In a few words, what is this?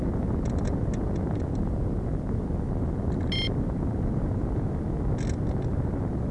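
wind noise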